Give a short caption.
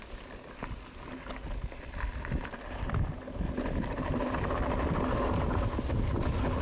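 Mountain bike riding down a steep, rocky trail: tyres rolling over rock and roots with many knocks and rattles from the bike, under steady wind rumble on the microphone.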